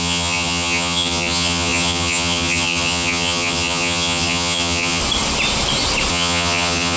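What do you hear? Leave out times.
Outdoor nature ambience: birds chirping over a steady high hiss.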